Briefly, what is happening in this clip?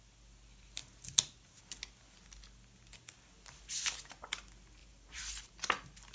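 Paper stickers being peeled from their backing sheets and paper handled: irregular short scratchy tearing and crinkling strokes.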